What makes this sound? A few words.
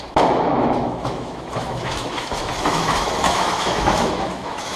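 bang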